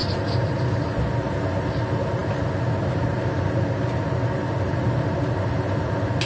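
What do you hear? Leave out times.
A steady mechanical hum.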